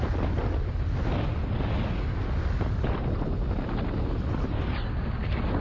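Loud wind buffeting on the microphone of a moving motorcycle, a dense rumble with scattered crackles, with the BMW R 1250 GS's boxer-twin engine running underneath.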